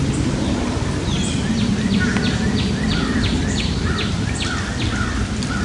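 Steady low rush of running water, with a songbird singing a rapid series of repeated notes, about three a second, from about a second in.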